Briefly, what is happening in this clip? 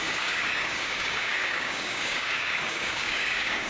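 POP jali wire mesh machine running at a steady pace: a continuous rapid metallic clatter.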